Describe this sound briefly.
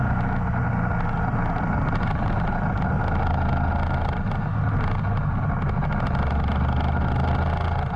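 Two-cylinder motorcycle engine running steadily at a fairly even pitch.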